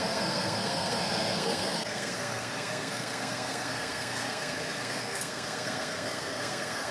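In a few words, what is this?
machine noise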